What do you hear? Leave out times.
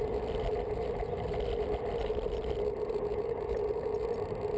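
Steady wind rush and tyre-on-road noise on the microphone of a camera mounted on a moving road bike.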